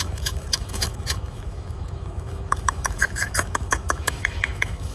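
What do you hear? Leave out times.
Baby macaque eating bread, with small wet mouth smacks and clicks as it chews.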